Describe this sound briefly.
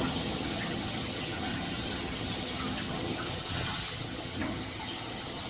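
Water running steadily in a bathtub full of dirty backed-up drain water. The rush drops and swells a few times, with a couple of short knocks.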